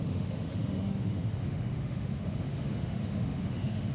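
Steady road-traffic noise: cars and motorbikes driving across the level crossing, a dense low rumble of engines and tyres.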